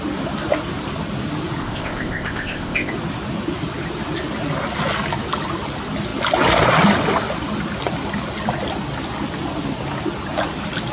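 Stream water trickling and flowing steadily, with scattered small clicks and a brief louder burst about halfway through.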